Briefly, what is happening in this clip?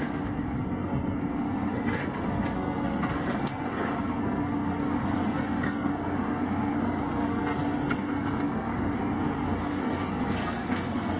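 Diesel engines of two tracked demolition excavators, a Hitachi and a JCB, running steadily under working load, with scattered clanks and crunches as their demolition jaws break and drag concrete and metal debris.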